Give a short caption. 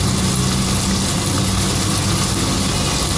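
Sliced onions and ginger-garlic paste sizzling steadily in hot oil in a nonstick pot while a spoon stirs them. The onions are frying from light pink toward brown.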